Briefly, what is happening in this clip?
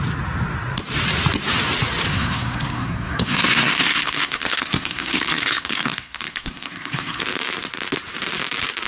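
"Eruption" consumer firework cake firing.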